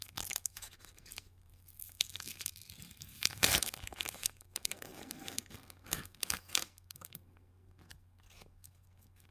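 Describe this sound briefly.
Kit Kat bar's wrapper crinkled and torn open by hand close to the microphone: a run of sharp crackles and rustles.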